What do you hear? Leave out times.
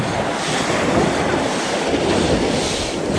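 Ocean surf breaking and washing in, with wind rushing over the microphone.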